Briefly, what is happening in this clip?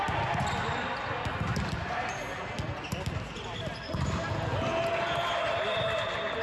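Volleyballs being hit and bouncing on a hard sports-court floor.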